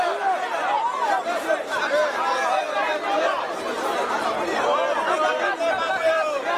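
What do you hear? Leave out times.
Ringside crowd of spectators shouting and talking at once, a dense, unbroken din of many overlapping voices.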